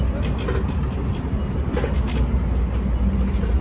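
Road traffic on a city street: a steady low rumble of motor vehicles.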